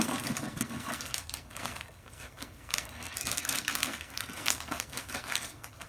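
Plastic poly mailer bag crinkling in irregular bursts as it is handled and cut open with scissors.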